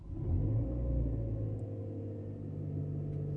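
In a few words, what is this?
car engine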